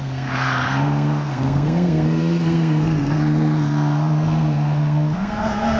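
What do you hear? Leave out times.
Rally car engines revving hard as several cars pass one after another, each engine note climbing and dropping in pitch again and again.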